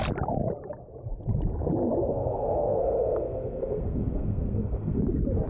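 Shallow surf washing over a GoPro's waterproof housing: a splash as the wave hits, then the sound turns muffled and underwater, a rushing, gurgling swirl of water about one and a half seconds in, with more splashing near the end as the camera breaks the surface.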